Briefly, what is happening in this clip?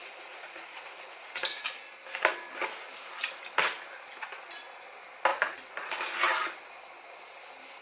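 Ingredients being added by hand to a rice cooker's metal inner pot of soaking rice.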